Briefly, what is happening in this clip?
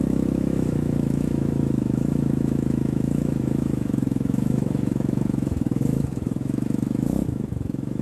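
Quad bike (ATV) engine running with a steady low drone, dipping briefly now and then.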